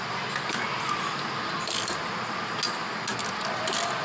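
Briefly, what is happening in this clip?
Scattered metallic clicks and clinks of hands and tools working on the 1987 Yamaha Exciter 570 snowmobile's engine parts.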